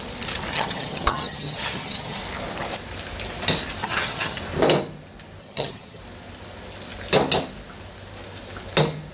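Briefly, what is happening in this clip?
Metal ladle scraping and clanking in a wok while a liquid sauce sizzles and bubbles over the flame.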